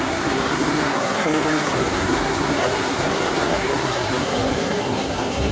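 Small rocky stream rushing steadily over a low cascade of boulders.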